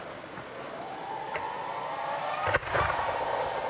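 Fireworks going off: a dense rush of sound, with one sharp bang a little under three seconds in.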